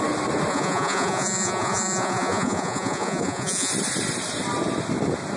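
Outdoor amusement swing ride running, its gondola of riders looping overhead, heard as a steady rushing noise with short hissing bursts twice about one and a half seconds in and again about three and a half seconds in.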